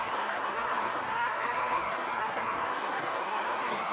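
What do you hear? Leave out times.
A steady loud roar of jet engine noise from a landing airliner and road traffic blended together.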